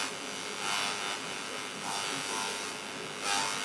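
Electric welding arc from a TIG-style torch hissing and buzzing steadily as a metal pan's rim is welded to a steel leg, with slight swells in level.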